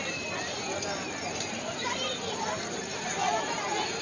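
Background chatter of people's voices at a distance, steady and fairly faint, with occasional children's calls.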